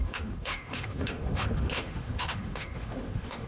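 Sharp, irregular crackling pops, two or three a second, from a charcoal cooker heating a pot of melting butter, over a low steady rumble.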